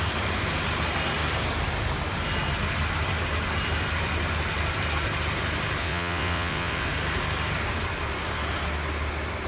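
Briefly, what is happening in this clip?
A large truck's engine idling, a steady low hum.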